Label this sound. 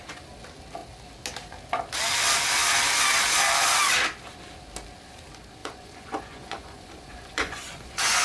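electric screwdriver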